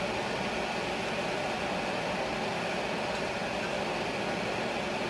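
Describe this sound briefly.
Kue kembang goyang rice-flour batter frying in a pan of hot oil: a steady sizzle that keeps an even level throughout.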